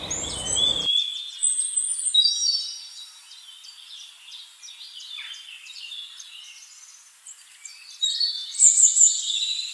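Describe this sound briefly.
Songbirds chirping and trilling, faint.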